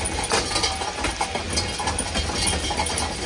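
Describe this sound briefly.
Damaged ceiling fan running, its motor and battered blade assembly rattling in a steady rhythm.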